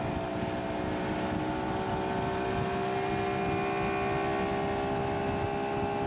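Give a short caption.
150-horsepower outboard motor pushing the boat up to speed.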